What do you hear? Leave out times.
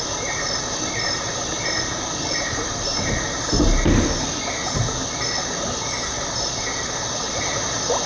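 Soundtrack of a video installation played back over room speakers.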